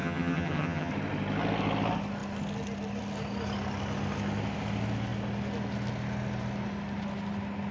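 An engine running steadily with a constant low hum, amid roadside traffic noise.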